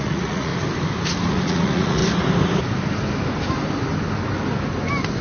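Steady outdoor traffic noise with a low engine hum that swells slightly about a second in.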